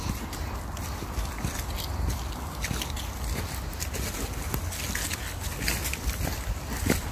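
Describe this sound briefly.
A person and a dog walking on a frosty dirt track: faint irregular footsteps over a steady low rumble on the microphone.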